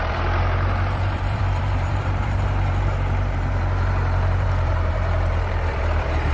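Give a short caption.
Zetor 6211 tractor's diesel engine running steadily under load while pulling a plough through the soil.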